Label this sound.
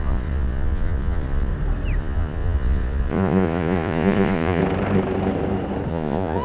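crowd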